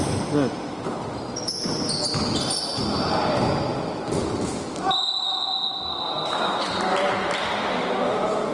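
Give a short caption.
Basketball game in a large gym: a ball bouncing on the hardwood court and players' voices echoing around the hall.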